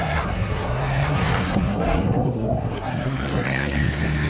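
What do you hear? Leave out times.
Motocross dirt bike engines running on the track, their pitch rising and falling as the riders work the throttle and shift.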